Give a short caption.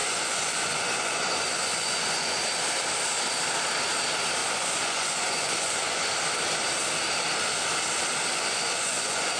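Alenia Aermacchi T-346A jet trainer's twin turbofan engines running steadily on the ground: a loud, even jet hiss with a steady high whine.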